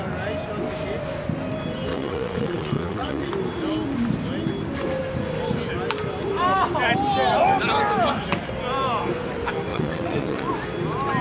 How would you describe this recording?
A ping pong match at Bryant Park.